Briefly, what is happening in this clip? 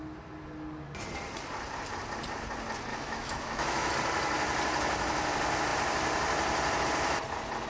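Heavy machinery engines running, with scattered metallic knocks and clanks; the sound changes abruptly several times as the scene cuts.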